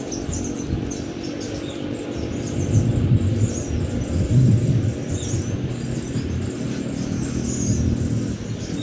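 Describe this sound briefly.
Outdoor ambience: many short bird chirps and insect calls, with a low hum underneath.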